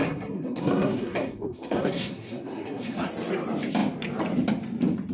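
Voices talking in a small room, a steady stretch of untranscribed chatter with a couple of sharp knocks in the second half.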